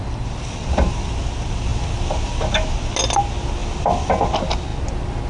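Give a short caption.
Metal hand tools clinking against each other and on concrete as a ratchet, wrenches and a hammer are picked up and set down.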